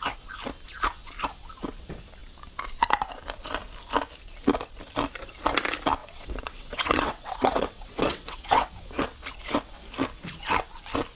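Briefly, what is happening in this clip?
Clear, hard ice cubes being bitten and crunched between the teeth.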